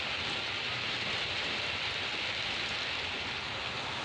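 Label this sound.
model train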